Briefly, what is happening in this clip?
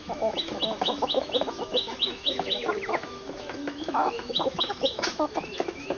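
Chickens clucking as they peck at food, with short calls coming irregularly.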